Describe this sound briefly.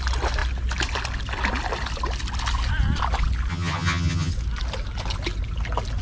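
A hooked fish splashing and thrashing at the water's surface in irregular bursts as it is played on a long hand pole.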